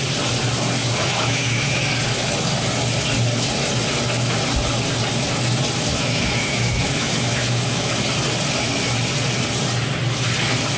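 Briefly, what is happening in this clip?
Bathtub faucet running steadily into a filled tub.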